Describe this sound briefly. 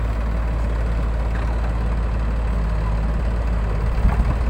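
Diesel engines of a JCB 3DX backhoe loader and a Sonalika tractor running steadily.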